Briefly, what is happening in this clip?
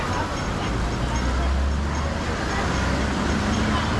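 City street traffic noise, steady throughout.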